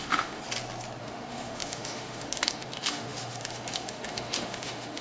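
Small metal parts and plastic being handled: scattered light clicks and crinkling as screws and a metal cooler mounting bracket are picked up and turned in the fingers.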